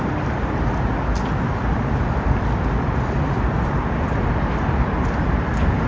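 Steady low rumble of traffic on the bridge deck overhead, with a few faint ticks now and then.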